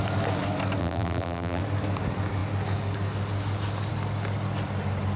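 Steady drone of a small engine, a neighbour's lawn mower running in the background, with a few faint taps and rubs as a motorcycle helmet is pulled on and adjusted.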